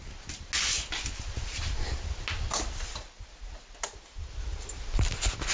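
Handling noise: a few faint scattered clicks and rustles as the lamp and camera are moved, with a sharper knock about five seconds in, the loudest sound.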